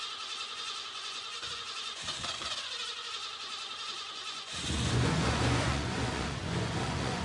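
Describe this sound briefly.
1968 Ford Mustang Sprint Coupe cold-started on a jump pack.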